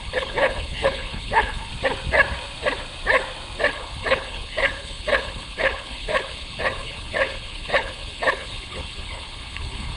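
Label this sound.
dog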